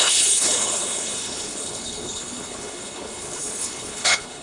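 TIG welding torch striking an arc to tack stainless sanitary tubing: a sudden loud hiss that eases off over a few seconds, then a sharp click near the end.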